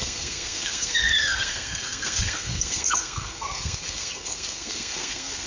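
African painted dogs squealing and twittering at a kill while they feed. One high, drawn-out squeal comes about a second in, and shorter sharp squeaks follow a second or two later, over low thuds from the jostling pack.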